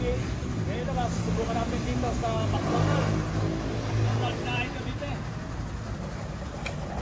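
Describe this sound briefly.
Street traffic: vehicle engines running and passing.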